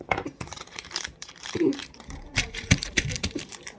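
Plastic snack wrapper crinkling and crackling in irregular bursts as a chocolate bar is unwrapped by hand, with a short laugh near the middle.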